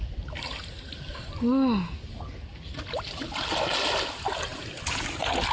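Hands splashing and sloshing in shallow water among grass while feeling for fish, loudest in a run of sharp splashes near the end. A short vocal sound comes about one and a half seconds in.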